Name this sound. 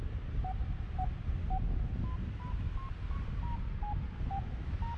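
variometer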